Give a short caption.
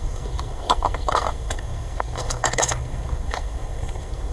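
Scattered small clicks and ticks of fingers handling fishing tackle, threading a small bead or swivel onto the line.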